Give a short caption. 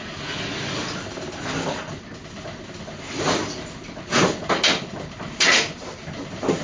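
About a dozen irregular knocks and clunks scattered over a steady low hiss, with no boat engine running: the engine has stalled after being given throttle.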